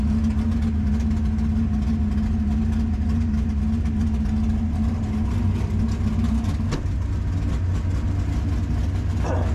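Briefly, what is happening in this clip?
1964 Chevelle drag car's race engine idling, heard from inside the cabin as a loud, steady, low-pitched idle.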